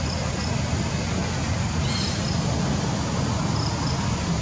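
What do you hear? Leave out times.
Outdoor background noise.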